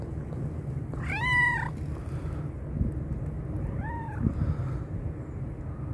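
Hungry black-and-white domestic cat meowing twice: a longer meow about a second in, then a shorter, fainter one about three and a half seconds in.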